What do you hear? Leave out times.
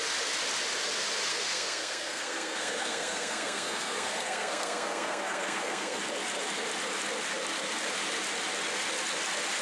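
O-gauge model freight train running at speed on three-rail track: the steady rolling rumble and clatter of the cars' wheels on the rails, with a fast, even rhythm running through it.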